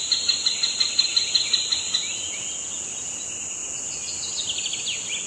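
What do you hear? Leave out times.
Outdoor nature ambience: a steady high insect drone, like crickets, under repeated bird calls. The calls are short sweeping chirps.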